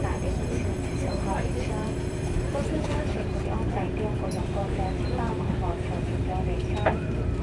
Fengyuan, Taichung - On the train